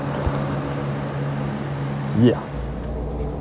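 A steady low mechanical hum that gives way, a little past the middle, to a low rumble.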